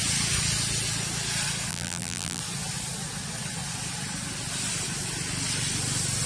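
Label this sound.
vehicle engine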